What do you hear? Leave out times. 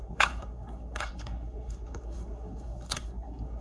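Green slime being squished and kneaded by hand in a plastic tub.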